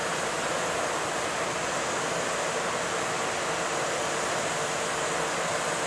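The diesel engines of two mobile cranes running steadily under load while they lift a railcar. A faint steady whine joins in near the end.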